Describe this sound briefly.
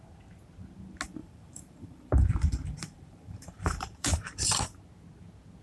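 Aluminium foil takeaway trays handled on a table: a few scattered sharp crinkles and clicks of thin foil.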